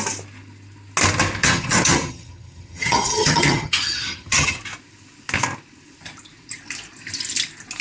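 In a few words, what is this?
sink washing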